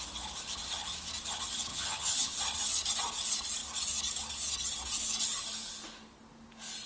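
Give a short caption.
A single-bevel Japanese kitchen knife rubbed back and forth in quick repeated rasping strokes across a wet whetstone, grinding the bevel face.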